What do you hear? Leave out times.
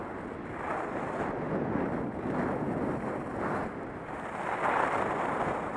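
Wind rushing over the microphone of a head-mounted camera while skiing downhill, mixed with skis scraping over packed snow.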